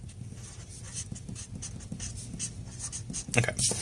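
Crayola felt-tip marker writing on paper: a run of short, quick strokes as an equation is written out.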